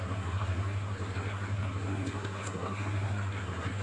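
Steady low hum, with faint scattered ticks from a lidded pot of chicken in sauce simmering on a gas burner.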